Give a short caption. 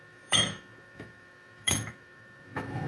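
Rusty antique meat grinder parts (the worm, collar ring and perforated cutting plate) being set down one by one into a plastic tub, knocking and clinking against the plastic and against each other. A string of separate knocks.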